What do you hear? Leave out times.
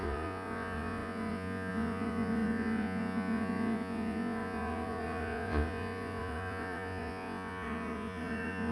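Hydraulic rice husk baler running.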